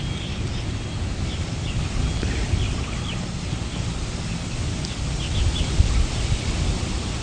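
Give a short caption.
Small birds chirping in short, scattered calls over a steady low outdoor rumble.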